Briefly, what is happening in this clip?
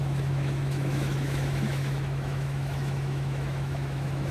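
A boat engine's steady low drone, with waves washing against the breakwater rocks.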